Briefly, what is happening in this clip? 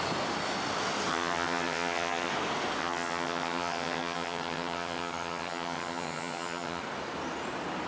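Dense, slow-moving city road traffic: car, van and bus engines idling and creeping along.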